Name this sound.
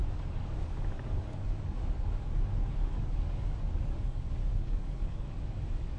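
car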